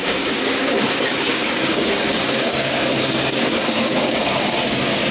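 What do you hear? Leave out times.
N-scale model train running along the track: the locomotive's small electric motor hums steadily, with fine, rapid clicking from the wheels on the rails.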